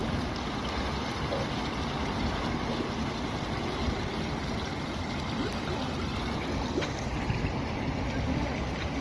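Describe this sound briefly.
Storm water surging up around a lifted manhole cover and running across the flooded road: a steady rushing and gurgling of water, the sign of a storm drain overloaded by a cloudburst.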